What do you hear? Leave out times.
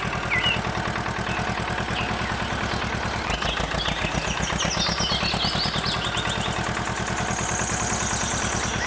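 Tractor engine running at a fast, steady chug.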